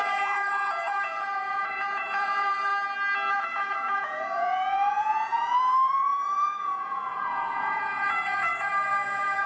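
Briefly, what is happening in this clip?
Ambulance sirens from a passing convoy, several sounding at once as layered steady tones.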